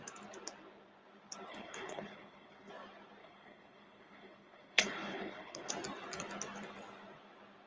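Typing on a computer keyboard in short bursts of key clicks, with pauses between them and one sharper click about four and a half seconds in.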